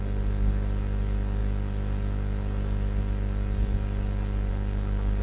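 Steady low electrical hum with a layer of hiss, unchanging throughout.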